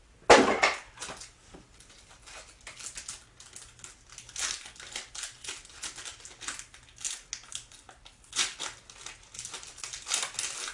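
Clear plastic card wrapping crinkling irregularly as trading cards are unwrapped by hand, after a sharp rustle about half a second in as the lid comes off a small cardboard card box.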